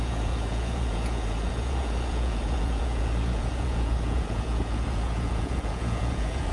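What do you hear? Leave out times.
3-ton ICP commercial package air-conditioning unit running, its condenser fan and compressor making a steady low drone while R22 refrigerant is being charged into it.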